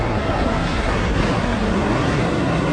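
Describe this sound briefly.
Steady rush of river water around a raft, with wind buffeting the microphone.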